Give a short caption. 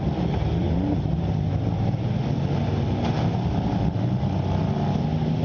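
Compact demolition derby car's engine, heard close from a camera on its hood, running loud and revving up and down over and over as the car drives.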